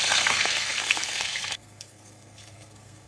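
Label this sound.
frying pan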